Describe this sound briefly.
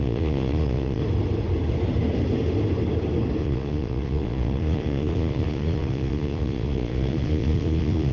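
Diesel-electric passenger train arriving.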